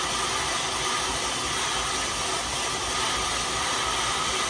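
Steady whirring hiss of a road bike's tyres spinning on indoor cycling rollers as the rider pedals, with a faint steady hum under it.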